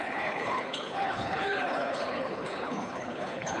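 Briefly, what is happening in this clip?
A basketball being dribbled on a hardwood gym floor, a few bounces heard over the hum of crowd and player voices echoing in the gym.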